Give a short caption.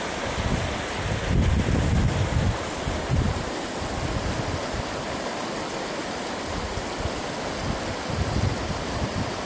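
Paluxy River rushing over a shallow rocky riffle: a steady hiss of flowing water.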